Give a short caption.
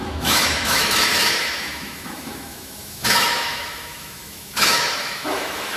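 Car repair workshop noise.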